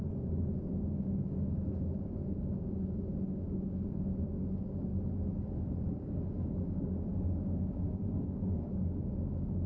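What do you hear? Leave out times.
Rail-replacement coach heard from inside the cabin while driving.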